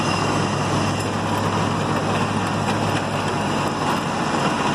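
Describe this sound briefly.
Scag Turf Tiger zero-turn mower running steadily as it drives along a rough path, its liquid-cooled Kawasaki engine giving a low, even hum.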